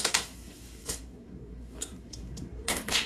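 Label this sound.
impact wrench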